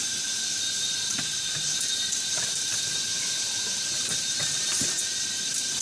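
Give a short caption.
Steady high-pitched buzzing of forest insects, several unchanging shrill tones held together.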